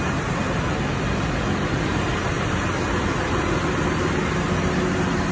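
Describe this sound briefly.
Steady, loud machinery noise of a ship's engine room: running engines and auxiliary machinery making a constant din.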